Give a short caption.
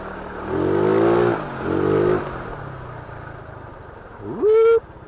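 Yamaha Mio Sporty scooter's single-cylinder four-stroke engine on its stock exhaust, running at low speed in stop-and-go traffic on a wet road.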